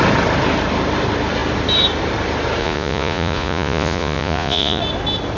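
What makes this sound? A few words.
concrete pump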